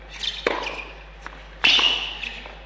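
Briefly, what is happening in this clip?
Tennis rally on an indoor hard court.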